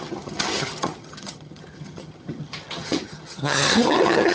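Scissors cutting stiff tar paper: a few short crackles and snips of the paper. About three and a half seconds in, loud laughter takes over and is the loudest sound.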